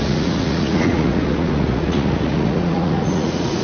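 São Paulo Metro Frota I subway train running along the platform, a steady rumble of wheels on rail, with a faint click about one and two seconds in.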